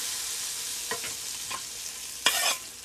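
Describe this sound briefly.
Hot ghee with Kashmiri red chilli powder poured over a chicken korma as a tempering.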